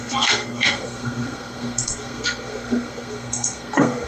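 A few faint, sharp computer mouse clicks against near silence, the clearest two about half a second and a second in, with smaller ones later.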